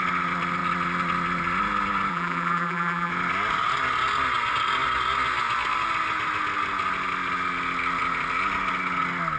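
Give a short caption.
Snowmobile engine running, its pitch rising and falling several times with the throttle.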